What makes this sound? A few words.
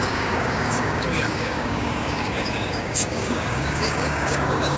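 model airplane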